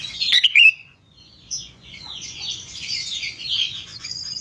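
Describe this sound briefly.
Sooty-headed bulbul singing busily.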